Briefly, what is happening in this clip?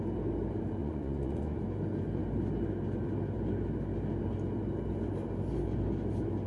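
X31 electric multiple unit running at speed, heard from inside its rear cab: a steady rumble of wheels on the rails with a constant low hum.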